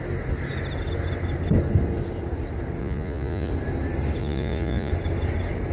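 Insects trilling steadily in the background over a low rumble, with a dull knock about one and a half seconds in and a smaller one just after it.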